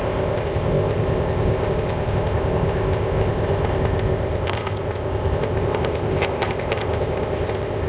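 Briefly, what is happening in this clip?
Steady engine and road noise heard inside the cabin of a moving vehicle, with a constant drone.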